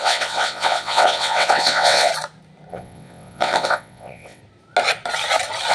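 Hand mashing and rubbing bael fruit pulp inside a metal pot, with scraping and knocking against the metal. It comes in two bouts, with a pause of about two seconds in the middle broken by one short burst.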